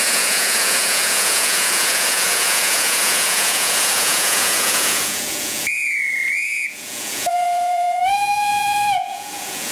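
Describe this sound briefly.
LNER A4 Pacific No. 4464 'Bittern' giving off a loud, steady hiss of escaping steam as it approaches slowly.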